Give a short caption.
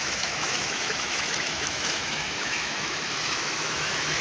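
Water rushing and churning through an open concrete channel of a water-treatment works, a steady, even rush.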